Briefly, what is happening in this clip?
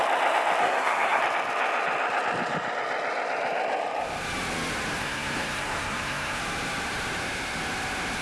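RC scale model Tatra 130 truck's motor and gearbox whirring as it drives through sand.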